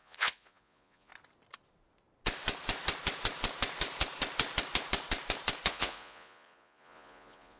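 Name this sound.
rifle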